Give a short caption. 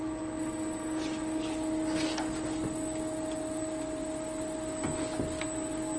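Aristo-Craft E8/E9 large-scale model locomotives running on track: a steady electric motor and gear hum with a few faint clicks.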